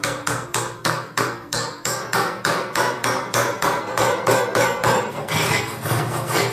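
A hammer striking the end grain of a wooden handle in quick, even blows, about three a second, driving a cross-peen hammer head down to seat it on the handle. Near the end the blows give way to a saw cutting off the protruding handle end above the head.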